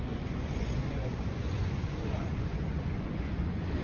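Outdoor city street ambience: a steady low rumble of traffic noise, with faint voices in it.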